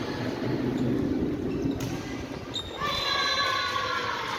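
Volleyball rally in a large echoing gym: a few sharp ball strikes over hall noise and voices. About three seconds in, a long high-pitched voice call starts and slides down in pitch.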